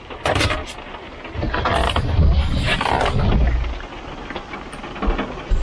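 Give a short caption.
Inside a truck cab on the move.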